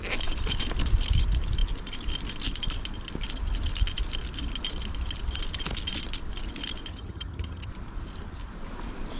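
Spinning reel and tackle clicking and rattling in quick, irregular runs as a hooked brown trout is reeled in, with a short high squeak near the end.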